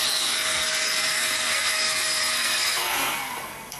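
Mini handheld hair dryer switched on, running steadily with a rush of air and a thin motor whine, then switched off about three seconds in and winding down.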